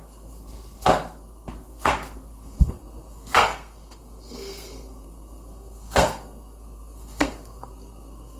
Sound effects > Objects / House appliances
FOODIngr-Samsung Galaxy Smartphone, CU Cutting Bananas Nicholas Judy TDC
Someone cutting bananas.
banana, cut, foley, Phone-recording